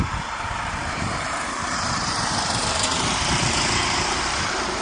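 Wind buffeting the microphone and the rumble of a bicycle rolling over a brick-paved street, with a steady hiss that grows a little louder about two seconds in.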